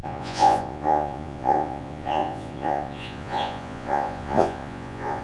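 A dog giving a run of short barks, about two a second, starting about half a second in. A brief rustle of the phone being handled comes just before.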